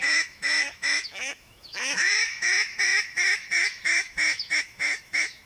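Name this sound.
duck call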